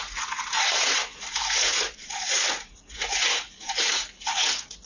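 Crunchy food being bitten and chewed close to the microphone: a loud crunch at the start, then a steady run of crunches about every two-thirds of a second.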